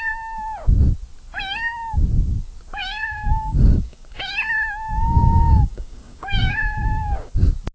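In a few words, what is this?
cat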